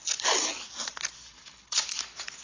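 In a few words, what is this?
masking tape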